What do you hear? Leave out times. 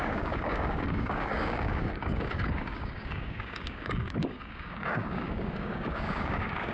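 Wind rushing over the microphone while a Cube Stereo Hybrid 160 e-mountain bike rides a rough trail, its tyres rumbling and the bike clattering with many short knocks over the ground.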